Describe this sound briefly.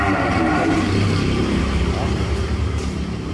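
A cow mooing.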